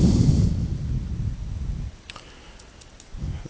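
A breath out close to the microphone, then a few faint, sharp clicks of a stylus on a drawing tablet a little past halfway as a structure is sketched.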